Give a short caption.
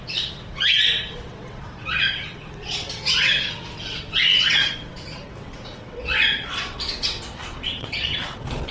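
Pet budgerigars and cockatiels calling: a busy run of short squawks and chirps that come in quick bunches with brief gaps between.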